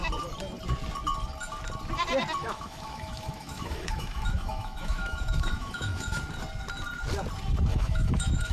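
Herd of goats bleating as they crowd together, with a wavering bleat about two seconds in and a run of dull low thumps near the end.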